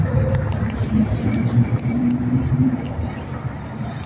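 Steady road-traffic rumble with a car approaching along the road.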